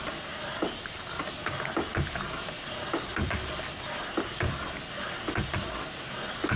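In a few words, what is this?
stick blender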